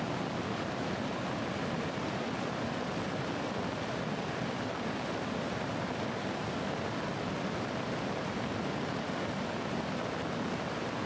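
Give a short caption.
Steady rushing of a river in flood, fast turbulent floodwater surging and churning.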